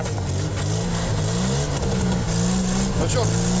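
Classic Lada's four-cylinder engine pulling away on snow, its pitch climbing and dropping back several times as it is revved.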